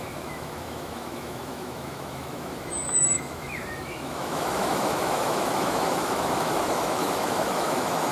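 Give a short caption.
A shallow brook rushing over stones, blended with a steady rumble of distant road traffic.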